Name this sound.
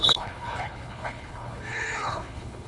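voices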